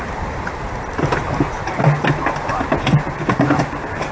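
Fishing tackle handled in an inflatable PVC boat: a run of clicks and knocks starting about a second in, with short low hums between them, as the spinning reel on the rod is worked.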